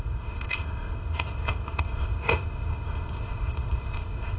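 Small screwdriver working a tight screw in a Colt Official Police revolver's frame: scattered light metallic ticks, a click under a second in and a sharper, louder click about two and a half seconds in.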